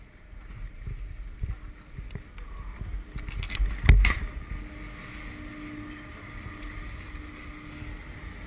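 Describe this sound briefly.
Wind buffeting an action camera's microphone and skis scraping over packed snow during a fast downhill run.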